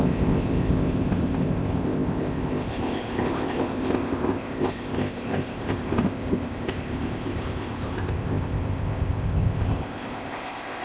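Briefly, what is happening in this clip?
Loaded freight train cars (tank cars, gondolas and covered hoppers) rolling past, with the steady noise of steel wheels on the rails.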